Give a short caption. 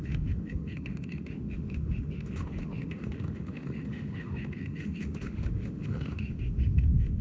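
Fishing reel being cranked on a lure retrieve.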